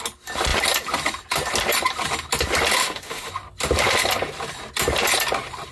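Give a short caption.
Lauson LAV35 3½ hp lawnmower engine turned over by repeated pulls of the recoil starter, cranking in several bursts without starting. The spark plug is out and held against the cylinder head for a spark test.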